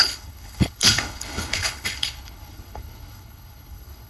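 Light handling clicks and taps as hands move a small pen blank at the sander table: a sharper click about a second in, a few small ones after it, and a last faint tick later.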